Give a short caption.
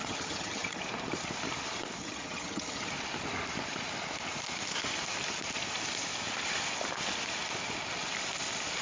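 Food frying in a cast-iron skillet and on a grill rack over a wood fire.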